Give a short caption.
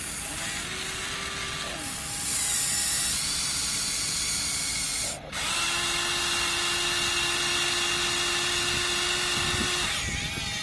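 Electric gear motors of a Huina 1593 RC excavator whining as the boom, arm and tracks move, the pitch rising and falling with each control input.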